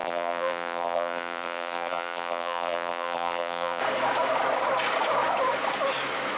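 Several rock pigeons cooing in quick, short, chattering calls, sped up to double speed, with scattered sharp clicks and taps throughout.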